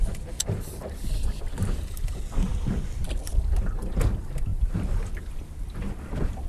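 Small Johnson tiller outboard motor running with a steady low rumble, with wind gusting on the microphone.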